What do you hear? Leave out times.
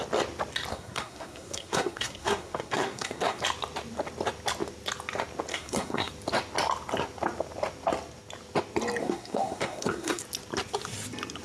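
A person chewing and biting mouthfuls of oily mutton fat curry and chow mein eaten by hand, a dense run of short mouth clicks throughout.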